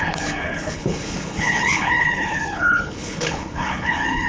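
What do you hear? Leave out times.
Birds calling: several drawn-out calls that each fall slightly in pitch, with a couple of sharp clicks between them.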